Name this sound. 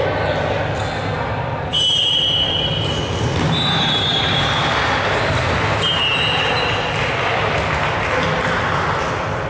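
dodgeball game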